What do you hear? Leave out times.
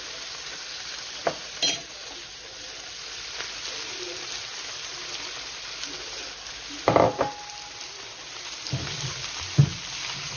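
Chicken pieces sizzling steadily in a stainless-steel Saladmaster skillet, frying in the fat rendered from the chicken itself with no added oil. A few sharp metal clinks of a spoon and tongs against the bowl and pan stand out above the sizzle.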